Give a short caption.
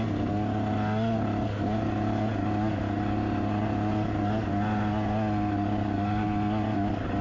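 Dirt bike engine running under throttle, loud and continuous.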